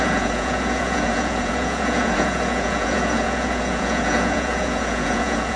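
MX-210V mini lathe running steadily, its chuck spinning as a tool turns a rubber workpiece.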